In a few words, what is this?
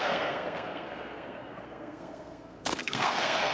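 rifle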